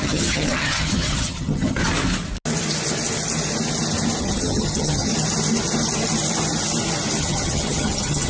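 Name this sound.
shower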